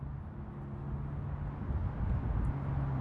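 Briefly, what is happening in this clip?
Low, steady engine hum, growing gradually louder.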